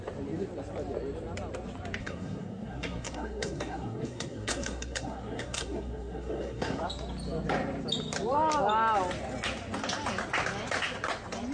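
Tennis ball being struck by rackets and bouncing on a hard court: a run of sharp pops through the second half. Spectators talk throughout, and a voice calls out in a long rising-and-falling cry about three-quarters of the way through.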